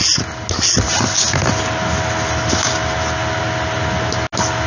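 A pen or stylus scratching short strokes on a writing tablet, the double underline drawn under the answer, then a single sharp click near the middle. A faint steady hum runs underneath.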